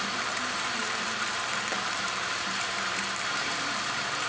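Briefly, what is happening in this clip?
South Bend 9-inch metal lathe running steadily on its 1/3 hp electric motor, with the whir and chatter of its belt and gear drive.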